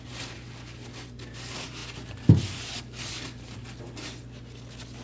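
Paper shop towel rubbing and wiping around the fuel pump opening of a plastic fuel tank in repeated swishing strokes, cleaning the sealing surface. One sharp thump about two and a half seconds in is the loudest sound.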